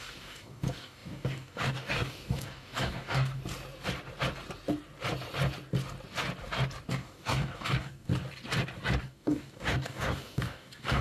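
Hands kneading and squeezing shredded young wild garlic with salt in a stainless steel sink: irregular wet squelching and crunching, a few squeezes a second. This is the salting stage that draws the bite and bitterness out of the greens before fermenting.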